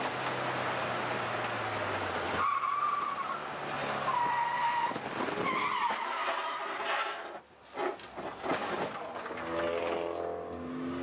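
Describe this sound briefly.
Race car engine running.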